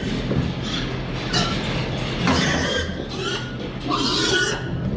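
Pigs squealing and grunting in short outbursts, several times, as they are driven along with a sort board, over a steady low hum.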